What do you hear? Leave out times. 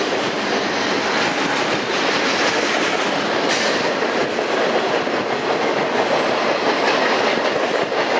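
CN freight train's cars rolling past steadily, steel wheels clicking over the rail joints in a continuous clickety-clack.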